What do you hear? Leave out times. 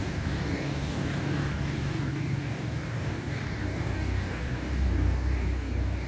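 Road traffic going by close at hand: trucks and cars passing, with steady tyre and engine rumble that swells and fades as each vehicle goes by.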